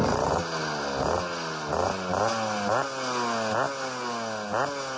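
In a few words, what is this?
scooter engine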